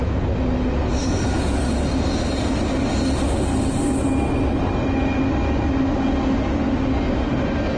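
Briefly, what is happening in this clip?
Freight train rolling, a steady loud rumble and rattle of the cars and wheels on the rails.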